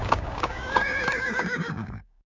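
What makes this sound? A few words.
horse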